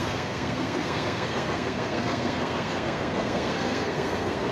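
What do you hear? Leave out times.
Union Pacific freight train at a grade crossing.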